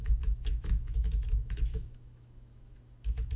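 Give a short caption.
Typing on a computer keyboard: a few scattered key clicks.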